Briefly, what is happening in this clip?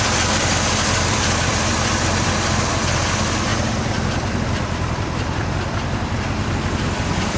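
1969 Corvette Stingray's 427 cu in big-block V8 (Turbo-Jet 390 hp) idling steadily with the hood open.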